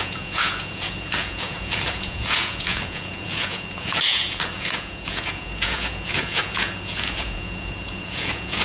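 A small dog's claws clicking and tapping irregularly as it steps about on a doormat and tile floor, a few light clicks a second with a couple of sharper taps.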